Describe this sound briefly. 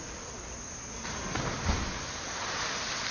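Polar bear plunging into its pool.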